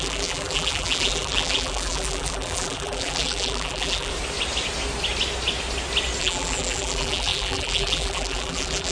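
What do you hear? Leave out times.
Steady outdoor ambience: a constant rushing noise with a deep low rumble, over which high, rapid chirping trills repeat throughout.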